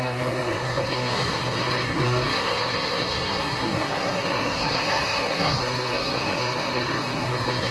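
Macpower V1366 vertical machining center milling a metal plate: the spindle and cutter give a steady cutting tone under the hiss of flood coolant, with a brief swell about every three and a half seconds.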